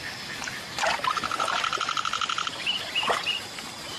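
A wildlife call: a rapid pulsed trill of about a dozen notes a second lasting about a second and a half. It is framed by two short, sharp falling calls, one just before it and one after.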